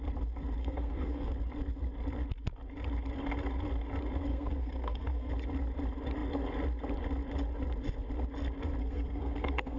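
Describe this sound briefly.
Wind buffeting a helmet-mounted camera's microphone as a cyclocross bike is ridden at race speed: a loud, steady rumble, with brief knocks from the bike over rough ground.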